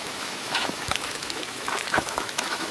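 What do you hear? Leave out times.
Steady rain falling, with many single drops heard as short sharp ticks close by.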